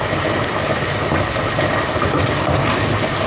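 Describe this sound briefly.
Pots cooking on a gas hob make a steady, quiet bubbling hiss: sauce simmering and pasta water boiling.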